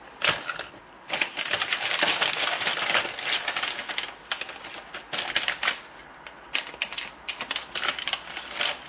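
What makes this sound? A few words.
plastic packet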